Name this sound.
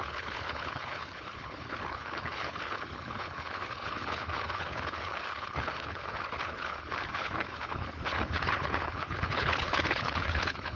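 motorcycle ride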